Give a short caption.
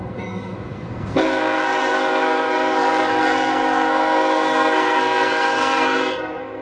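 GE diesel locomotive air horn sounding a crossing warning: a long blast, a short blast and a final long blast, a chord of several notes. After the horn stops.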